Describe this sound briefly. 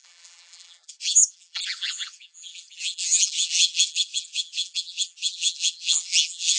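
Flock of small songbirds chirping and twittering.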